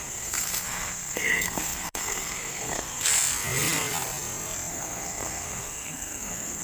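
Steady, high-pitched drone of insects. About three seconds in there is a brief, slightly louder noise.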